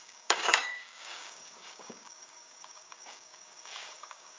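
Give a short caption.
Metal clicks and clinks of a wrench, nuts and chain being handled while the side cover, bar and chain are taken off a Stihl 290 chainsaw.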